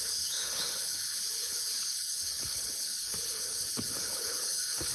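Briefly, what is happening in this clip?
Steady high-pitched drone of forest insects.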